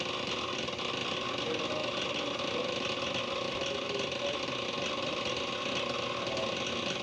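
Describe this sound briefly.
A motor-driven machine running steadily without a break, a constant whine over dense mechanical noise.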